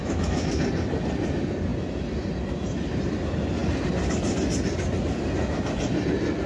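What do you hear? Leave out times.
Freight train cars rolling past, their steel wheels clicking over rail joints in an uneven rhythm over a steady rumble. Brief high-pitched wheel squeals come and go.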